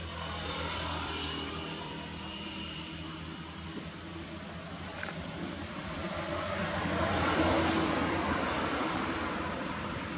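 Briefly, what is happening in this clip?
Passing motor traffic: a steady engine hum with vehicles going by in four slow swells that rise and fade.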